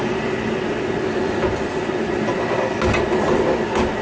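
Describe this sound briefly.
Cooling fans of two stacked Cisco Catalyst 3750G switches running steadily just after boot, a hum with a faint high whine. Three short knocks.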